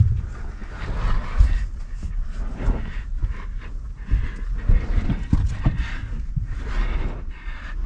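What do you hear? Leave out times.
A person breathing hard while crawling through a tight dirt mine passage.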